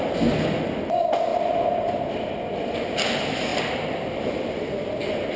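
Ice hockey sounds in an indoor rink: skate blades scraping the ice over a steady hum, with one sharp knock about one and a half seconds in and a short hissing scrape of skates on ice about three and a half seconds in.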